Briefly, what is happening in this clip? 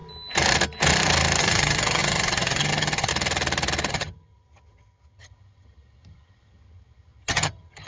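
Cordless 18V impact driver driving a screw: two short trigger blips.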